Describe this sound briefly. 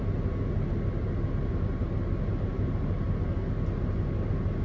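Running sound inside a Hino Blue Ribbon City Hybrid city bus on the move: a steady low drone.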